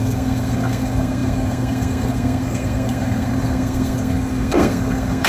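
Aquarium filter running: water trickling over a steady low pump hum. A sharp thump near the end, followed by a few quick clicks.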